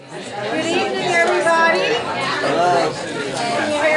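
Indistinct chatter of several people talking at once in a room, with no single clear voice.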